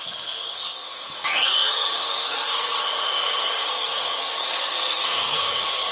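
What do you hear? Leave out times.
Mitre saw running with its blade spinning.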